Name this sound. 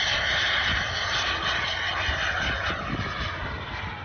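model jet turbine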